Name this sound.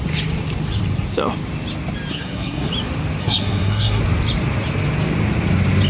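crossbow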